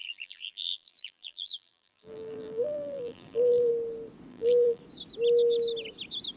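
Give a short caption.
A mix of desert bird calls.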